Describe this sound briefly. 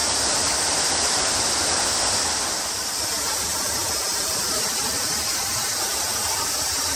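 Steady rushing background noise.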